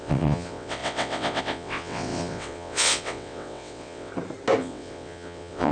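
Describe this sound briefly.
Bosch kitchen machine's blender blending orange pieces and water.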